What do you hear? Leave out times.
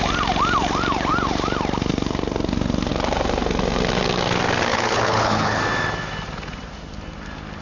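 Firefighting helicopter flying low overhead, its rotor beating loudly.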